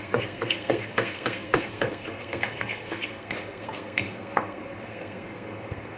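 Metal spoon clicking against a glass bowl while thick hung curd and sugar are stirred, in quick even strokes about three a second. The strokes thin out about four seconds in and stop.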